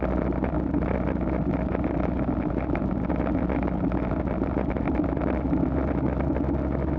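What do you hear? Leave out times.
Snowmobile engine running steadily while riding across snow. Its pitch shifts slightly a couple of times.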